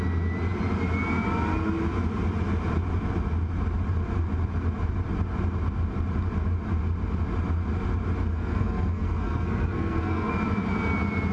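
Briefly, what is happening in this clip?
An AV-8B Harrier's Rolls-Royce Pegasus turbofan heard from inside the cockpit in flight: a loud steady rush over a low drone.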